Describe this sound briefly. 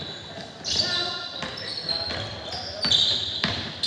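Basketball game on a hardwood gym court: sneakers squeaking over and over, the ball bouncing, and players' and spectators' voices.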